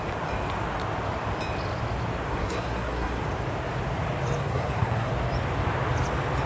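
Cowbells clanking faintly and irregularly, a few short ringing clanks every second or so, over a steady low hum.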